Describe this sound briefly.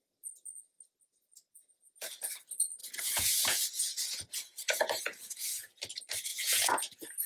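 Paper being handled and rubbed down by hand: irregular rustling and rubbing strokes as patterned paper panels are glued onto black cardstock.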